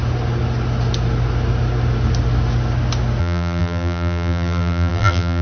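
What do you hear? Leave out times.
A steady low mechanical hum runs throughout, with a few faint ticks.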